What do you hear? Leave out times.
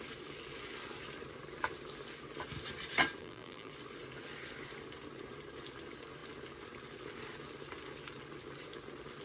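Food sizzling steadily as it fries in a pan, with a spoon stirring and knocking against the pan.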